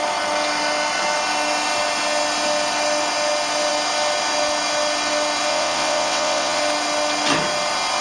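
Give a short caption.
Plaster panel making machine running.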